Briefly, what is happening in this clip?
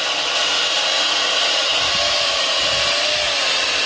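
Angle grinder fitted with a Green Garden chainsaw bar-and-chain attachment, running at full speed as the chain saws through a thick log.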